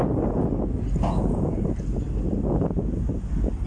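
Wind buffeting the phone's microphone on a ferry's open deck: a steady, gusty low rumble with no clear tone.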